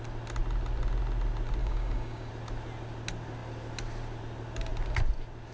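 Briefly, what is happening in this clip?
Vulcan Foundry 0-4-0 diesel shunting locomotive running steadily, a low engine hum, with a few sharp knocks on top.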